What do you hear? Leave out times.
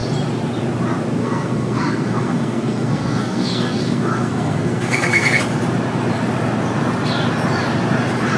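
Wild birds calling around a backyard feeder: scattered short, high chirps.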